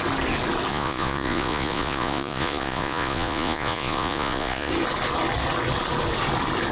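Bottle gourd and sardine stew bubbling at a steady simmer in a metal pan.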